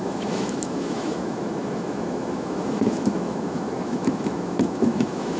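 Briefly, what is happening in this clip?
Steady rush of wind on the microphone, with a few short sharp knocks.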